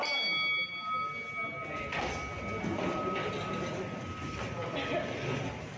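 Boxing ring bell struck once to start the round, ringing out with a long fade over several seconds. A few sharp knocks follow.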